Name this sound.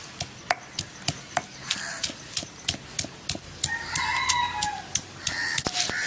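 grinding stone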